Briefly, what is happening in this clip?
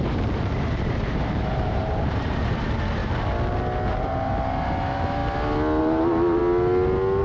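Pacemaker K7 bike-engined race car with a 1000 cc motorcycle engine, heard from the cockpit under hard driving.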